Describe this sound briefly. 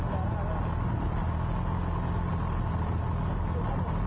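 Motorcycle engines idling together at a standstill.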